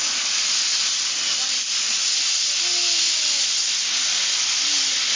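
Steam venting from a street vendor's black pressure-cooker drum as its lid lever is opened, a loud steady hiss with a faint high whistle sliding downward midway.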